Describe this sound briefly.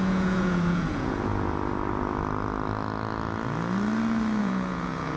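Sport motorcycle engine running at a steady cruising pitch, with wind noise from the ride.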